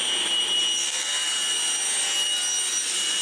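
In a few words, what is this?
power tool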